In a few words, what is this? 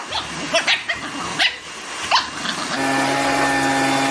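dog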